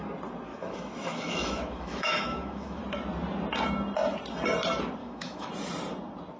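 Wooden spoon scraping and knocking against the metal inner pot of a rice cooker while scooping rice porridge, with two sharp knocks about one and a half and three and a half seconds in, mixed with the mouth sounds of eating.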